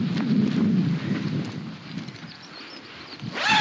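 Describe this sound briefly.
Nylon tent fabric rustling and flapping as the door of a Hilleberg Rogen tent is handled and opened, over steady wind rumble.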